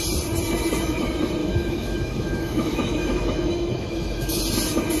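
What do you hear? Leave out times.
GO Transit bilevel passenger coaches rolling past, their wheels running steadily on the rails.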